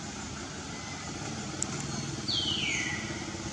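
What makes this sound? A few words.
vehicle engine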